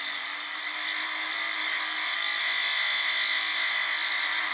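Tungsten welding electrode being ground to a point on a small diamond wheel spun by a Foredom flex-shaft handpiece, turned against the wheel as it sharpens: a steady high-pitched grinding hiss with a faint hum of the tool beneath.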